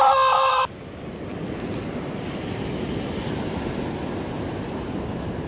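A shouted "No!" cuts off about a second in. Steady ocean surf washing up the beach follows, with wind buffeting the microphone.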